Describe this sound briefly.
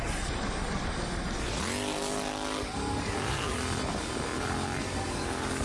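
Yamaha XSR700's 689 cc parallel-twin engine revving hard under full throttle.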